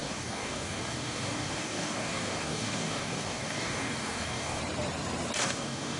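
Steady low hum and hiss, with one sharp click about five seconds in.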